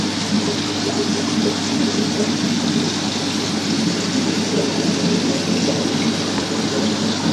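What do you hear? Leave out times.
Steady water noise of aquarium tanks, bubbling and trickling from filtration and aeration, over a low steady hum.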